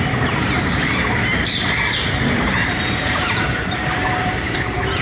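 Outdoor ambience with birds calling now and then: short high chirps and a few falling calls over a steady low background noise.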